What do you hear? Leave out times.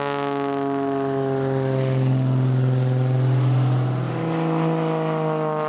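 Extra 300L aerobatic plane's six-cylinder Lycoming engine and propeller droning through a display routine.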